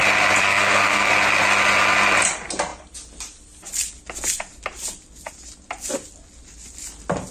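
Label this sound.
metal parts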